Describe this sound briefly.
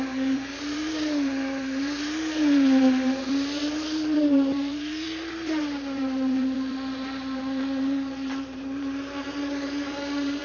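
Concrete pump truck running while pumping concrete.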